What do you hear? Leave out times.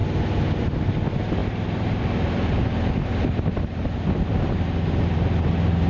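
Whipple-supercharged Mercruiser 496 V8 boat engine running under way at moderate revs.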